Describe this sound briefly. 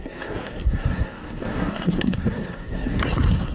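Mountain bike rolling fast down a dirt singletrack: tyre noise over soil and leaves with wind on the microphone, and the bike rattling and knocking over roots and bumps.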